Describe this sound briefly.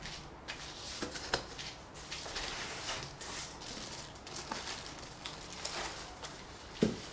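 A large cardboard shipping box being handled and tipped over, with scattered rustles and knocks.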